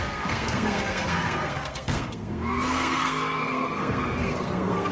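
Car chase: engines revving and tires skidding and squealing, with a loud crash right at the start and another sharp impact a little over one and a half seconds in.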